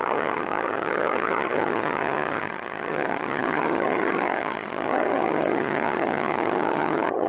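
FPV racing drone's motors and propellers buzzing loudly under throttle, as picked up by a camera on the drone, with the sound surging up and down as the throttle changes.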